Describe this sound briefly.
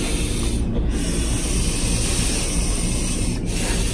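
Breath being blown by mouth into inflatable balloon balls: a steady hiss of air.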